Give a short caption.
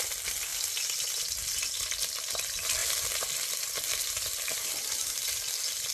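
Food sizzling as it fries in hot oil. After a few light clicks.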